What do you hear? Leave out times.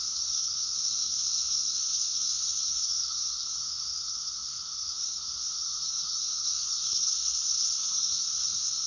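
Dense chorus of Brood X periodical cicadas, the males calling all together at peak emergence.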